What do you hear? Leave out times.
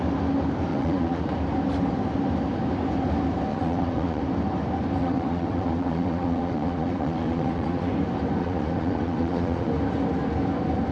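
Bombardier Innovia ART 200 train running at speed, heard from inside the car: a steady wheel rumble under the hum of its linear induction motors, a distorted motor noise.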